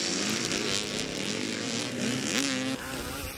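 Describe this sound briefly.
Classic motocross motorcycles racing, their engines revving up and down as they accelerate and pass, several bikes overlapping.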